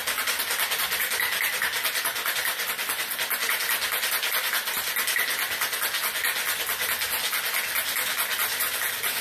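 Ice cubes rattling inside a metal cocktail shaker tin as it is shaken hard by hand in a fast, even rhythm, chilling and diluting the drink.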